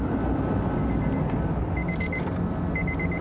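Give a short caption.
A 2003 Honda Accord's 2.4-litre four-cylinder engine idles steadily with a failing, overheating alternator that is not charging properly; the alternator is the suspected source of the humming whine.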